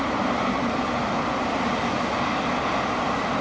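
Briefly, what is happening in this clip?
Steady drone of heavy diesel machinery running, a low hum under a broad hiss.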